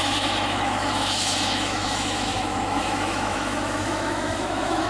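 Turbine-powered scale RC model of a Kamov Ka-32 coaxial helicopter in flight: a steady turbine and rotor noise, with the hiss rising briefly about a second in.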